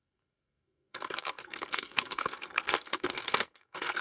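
Foil blind-bag packet crinkling and tearing as it is ripped open by hand. It starts about a second in, with a brief pause near the end.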